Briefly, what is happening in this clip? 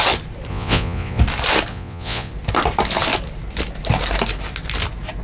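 Wrappers of sealed trading-card packs crinkling as a hand pulls the packs out of the box, in irregular crackles and rustles with a few sharper clicks.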